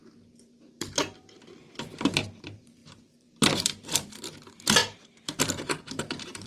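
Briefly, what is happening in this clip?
Irregular metallic clicks, scrapes and clatter of pincers gripping and pulling at wire terminals and a transformer inside a sheet-metal battery charger case, as the transformer is taken out.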